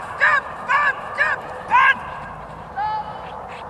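A run of short, evenly spaced animal calls, about two a second, that stops about two seconds in, followed by one more call near three seconds.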